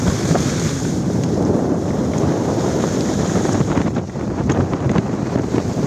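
Wind rushing and buffeting over a camera microphone carried downhill at speed on a ski slope. The noise is dense and gusty, sits low in pitch, and eases briefly a little past halfway.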